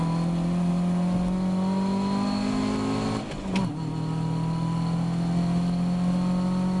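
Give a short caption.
Ginetta G40 race car's engine heard from inside the cockpit, pulling hard under acceleration. Its pitch rises and drops sharply at several gear changes.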